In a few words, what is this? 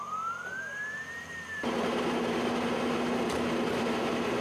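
siren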